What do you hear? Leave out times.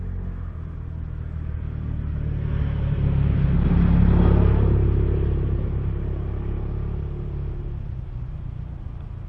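A motor vehicle passing by.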